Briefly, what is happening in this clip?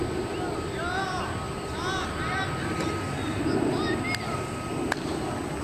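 Steady roar of a twin-engine jet airliner flying past at altitude, swelling and easing slowly.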